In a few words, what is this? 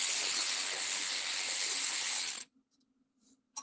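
cordless ratchet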